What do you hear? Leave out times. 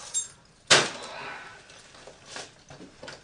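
A heavy winter coat being unbuttoned and taken off, its fabric rustling, with scattered small clicks.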